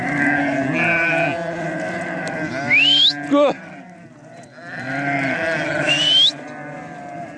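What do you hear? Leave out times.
A large flock of sheep and goats bleating without pause, many voices overlapping.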